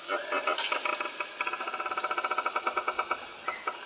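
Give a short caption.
Forest insects calling.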